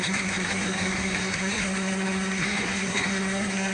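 DJI Flame Wheel 450 quadcopter's stock electric motors and propellers humming steadily in flight, a loud constant drone with a hiss of rushing air, as picked up by the camera on board.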